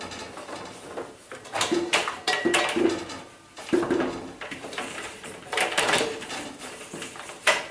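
Irregular metallic clunks, rattles and scraping from a tumble dryer's steel drum and cabinet as a new multi-rib drive belt is threaded over the drum by hand.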